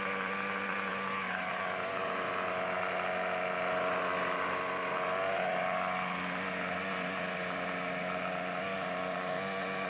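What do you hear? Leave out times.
Radio-controlled model helicopter's O.S. engine running, with the rotor spinning up.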